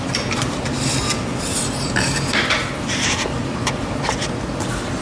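Hands lifting the build plate out of a small wooden 3D printer and setting it down on a desk: a few scattered light clicks and knocks with scraping and rubbing between them, over a faint low hum.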